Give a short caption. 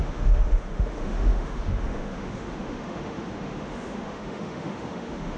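Shallow mountain trout creek running over a rocky bed in riffles, a steady rushing hiss, with low buffeting of wind on the microphone now and then.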